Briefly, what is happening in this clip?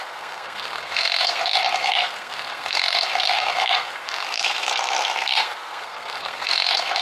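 Chamois calling.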